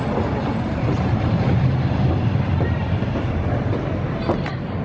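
Arrow Dynamics mine train roller coaster train rolling along its track, a steady low rumble that swells a little in the middle, with two sharp clicks near the end.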